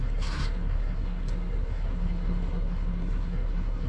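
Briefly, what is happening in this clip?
Loader engine idling steadily.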